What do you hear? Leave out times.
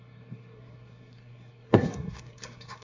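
Wooden spatula scraping pudding out of a stainless steel mixing bowl into a foil pan, with scattered light clicks.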